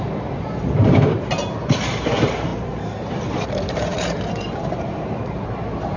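Ice clattering as it is scooped with a metal ice scoop and tipped into a plastic cup. The clatter comes in rough bursts about half a second in and again around three and a half seconds in. A steady low mechanical hum runs underneath.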